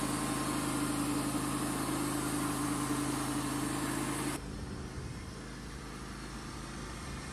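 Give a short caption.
Wood-Mizer LT35 portable band sawmill running steadily, its engine humming as the band blade saws a southern yellow pine log.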